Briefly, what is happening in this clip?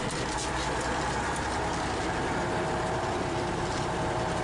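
Engine running steadily, heard from inside a moving vehicle's cab.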